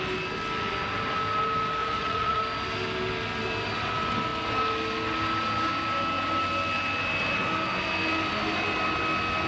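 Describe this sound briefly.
Electric-powered 1/8-scale Vario Westland Lynx model helicopter in flight. Its motor and rotors give a steady high whine, with lower tones that shift a little in pitch as it manoeuvres.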